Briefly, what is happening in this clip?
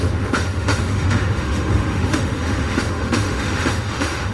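Loaded freight wagons carrying eucalyptus logs rolling steadily past on the rails: a continuous low rumble with the rhythmic clatter of wheels over the track, and a few brief high squeals from the wheels.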